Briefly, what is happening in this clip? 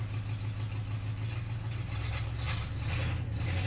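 1958 Dodge Coronet Lancer's V8 engine running just after being started, following a points and ignition overhaul.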